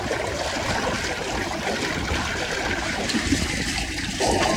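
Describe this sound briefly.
Running water pouring and splashing over raw ribs as they are rinsed by hand under an outdoor stone water outlet.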